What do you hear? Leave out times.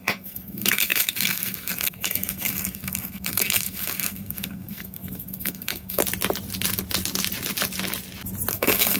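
Hands crushing and crumbling blocks of white gym chalk (magnesium carbonate) in a pile of chalk powder, making crisp crunches and crackles that come in irregular clusters.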